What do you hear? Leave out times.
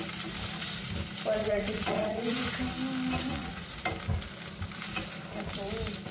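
A sabudana uttapam sizzling in an oiled frying pan while a spatula scrapes and prods underneath it to loosen it for flipping, with scattered short clicks of the spatula against the pan.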